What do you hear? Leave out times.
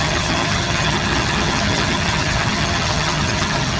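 Fire engine diesel engines running steadily at the scene.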